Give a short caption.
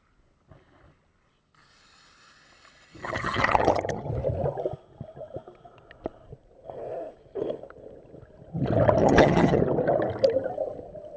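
Scuba regulator breathing underwater: a faint hiss on each inhalation.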